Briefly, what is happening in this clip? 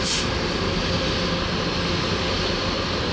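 Rail grinding train running, a steady mechanical noise with a low hum.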